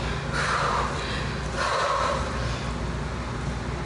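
A woman breathing hard from exertion during a Swiss ball ab and pushup set: two forceful breaths about a second and a half apart, over a low steady room hum.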